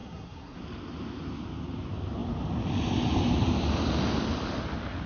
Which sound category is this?
Sound effects > Vehicles